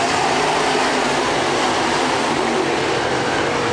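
A pack of crate late model race cars running together at speed on a dirt oval, their V8 engines making a steady, loud, multi-engine drone.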